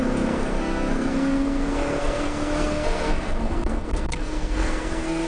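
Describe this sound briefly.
Commodore race car's V8 engine at full racing load, heard from inside the cockpit.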